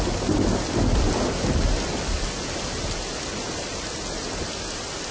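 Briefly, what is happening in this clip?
Steady rain hiss fading in.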